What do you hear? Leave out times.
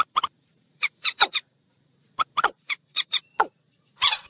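Common moorhen and watercock calls played as a bird-lure recording: runs of two to seven short, sharp, falling call notes in quick succession, separated by brief pauses.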